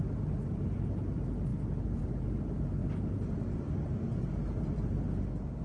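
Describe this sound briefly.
Steady cabin noise of an Airbus A330 airliner in flight: an even, low rumble of engine and airflow noise.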